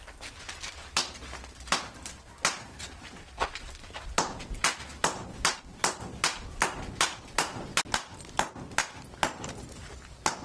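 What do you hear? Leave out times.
Hammer blows on red-hot steel from a car axle, held in tongs on a steel post anvil during axe forging.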